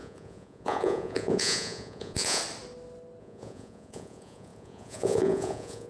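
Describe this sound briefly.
Glass food-storage containers with plastic snap-lock lids being handled, closed and stacked on a cloth-covered counter: a few separate clicks and knocks of glass and plastic.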